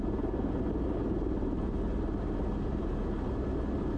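Airbus H125 (Esquilo B3e) helicopter's turbine and rotor running steadily, a loud, constant noise.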